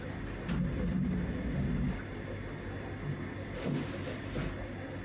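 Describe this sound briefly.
Low, steady hum of aquarium filter equipment, broken by scattered faint knocks and clatters of things being moved about during a search for a missing siphon head.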